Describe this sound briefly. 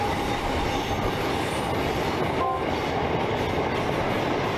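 Double-headed General Electric NR class diesel-electric locomotives, each with a V16 diesel, working a long freight train on a curve.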